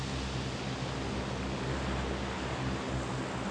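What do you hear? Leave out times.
Lockheed C-130 Hercules's four turboprop engines and propellers running as the aircraft taxis: a steady low propeller drone under a rushing noise that swells several times.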